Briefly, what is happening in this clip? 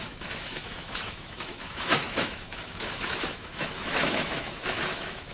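Dry alang-alang (cogon) grass and a clear plastic bag rustling and crackling irregularly as the grass is handled and packed into the bag.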